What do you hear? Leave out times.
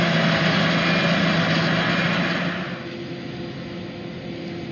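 John Deere 8600 self-propelled forage harvester chopping corn and blowing silage through its spout: a loud, steady machine sound with a strong low hum.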